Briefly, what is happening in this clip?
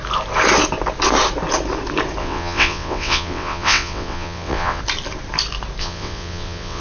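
Close-miked chewing of rice and tilapia fish curry eaten by hand, with many short wet mouth clicks and the odd crunchy bite.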